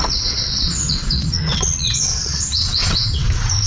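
A small songbird singing: bursts of fast, high repeated notes and short trills, several phrases in a row, over a low background rumble.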